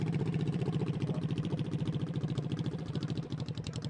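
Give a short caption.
A motor vehicle engine running loud and close.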